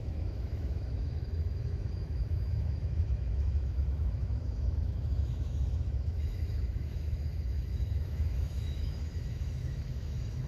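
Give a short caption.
Double-stack intermodal freight train's well cars rolling slowly past: a steady low rumble of wheels on rail.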